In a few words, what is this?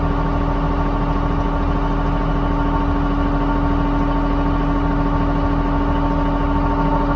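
loader engine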